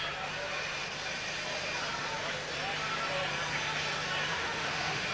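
Arena crowd noise at a boxing match: a steady din of many voices, slowly growing a little louder, over a low steady hum.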